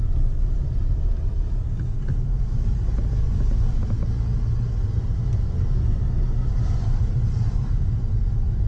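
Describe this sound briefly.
Steady low rumble of a car being driven, with engine and road noise heard from inside the cabin.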